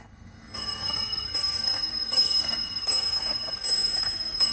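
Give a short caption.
Dutch Zaanse wall clock striking on its bell as its hands are turned forward. A single strike.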